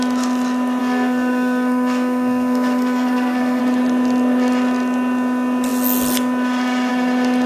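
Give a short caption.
A steady electrical hum with a stack of overtones above it, running unchanged.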